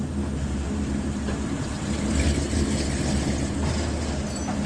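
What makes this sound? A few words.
forklift engine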